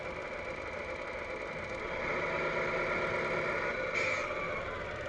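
Simulated truck engine sound from the 1/14 scale RC semi truck, idling with a steady drone. It gets louder about one and a half seconds in, then eases down, with a short hiss about three and a half seconds in.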